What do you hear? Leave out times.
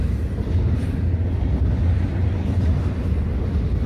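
Double-stack intermodal freight train rolling past close by: a steady deep rumble of the well cars' steel wheels on the rails, with faint clicks over the rail joints.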